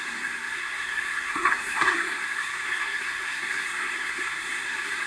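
Tempe bacem sizzling steadily in a wok as its sweet soy sauce cooks down nearly dry, while a metal spatula stirs it. The spatula knocks and scrapes against the pan at the start and twice about one and a half seconds in.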